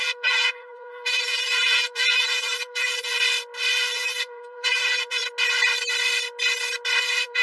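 Airbrush spraying thin coats of paint in short on-off bursts, each a second or less with brief gaps between, over a steady hum.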